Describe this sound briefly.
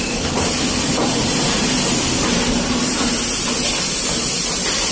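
Steady hiss with a few sharp knocks and clinks scattered through it, from hand tools at work on a vehicle's front suspension.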